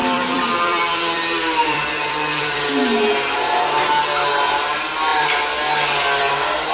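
A woman humming a slow, wordless tune in held notes that glide from one to the next.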